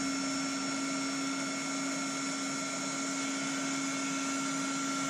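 Handheld electric heat gun running steadily, an even blowing hiss with a constant hum, as it is used to soften an old, sticky rubber oil-line hose.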